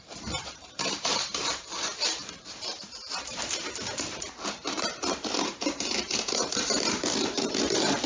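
A cardboard shipping box being torn open by hand: packing tape, cardboard flaps and plastic wrapping ripping and crackling in quick, irregular tears, getting louder over the last few seconds.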